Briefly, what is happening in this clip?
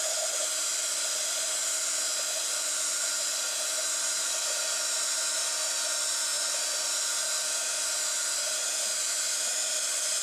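Handheld embossing heat tool switched on and blowing steadily.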